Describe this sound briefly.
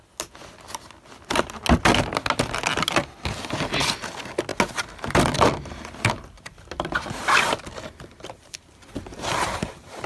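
Clear plastic packaging crinkling and clicking as it is handled and pulled apart, in irregular spells of rustling and sharp snaps.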